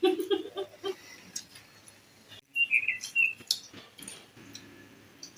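A person eating with their fingers: faint lip smacks and clicks, a few short murmurs in the first second, and a brief bird chirp about three seconds in.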